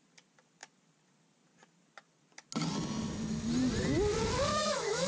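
A few faint clicks over a low hiss. About two and a half seconds in, the brushless motors of an iFlight Nazgul5 V2 5-inch FPV quadcopter spin up suddenly to a loud whine whose pitch rises and falls with the throttle as it lifts off.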